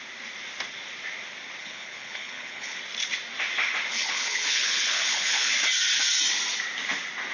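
Handling noise from a recliner being tilted forward and worked on: a few sharp clicks, then a louder rustle of upholstery and frame, over a steady hiss.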